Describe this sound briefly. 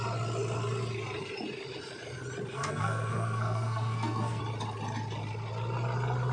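JCB 3DX backhoe loader's diesel engine running hard under load with a steady drone.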